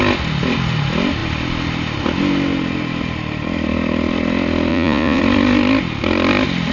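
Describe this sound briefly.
Yamaha quad bike's engine revving up hard and easing off again and again as it is ridden around a dirt track, its pitch climbing with each surge, along with clattering from the ride over rough ground.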